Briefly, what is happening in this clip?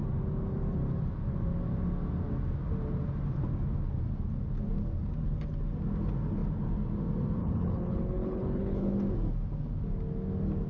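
Hyundai i30 N's 2.0-litre turbocharged four-cylinder engine pulling hard at track pace, its pitch climbing through the revs and dropping at each gear change or lift, several times over, with a few short sharp clicks.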